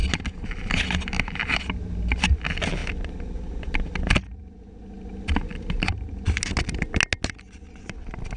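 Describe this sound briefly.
Honda motor scooter's engine running steadily, with frequent knocks and scrapes from the camera mounted on it being handled.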